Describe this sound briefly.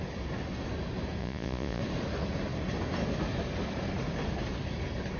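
A freight train's cars (covered hoppers, boxcars) rolling past: a steady rumble of steel wheels on rail.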